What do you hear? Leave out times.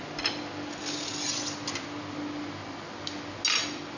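Carbon sections of a Shimano 5H telescopic hand fishing pole being pulled apart and laid down on a wooden table: irregular clicks, knocks and light clatter, some in quick clusters. A steady low hum runs underneath.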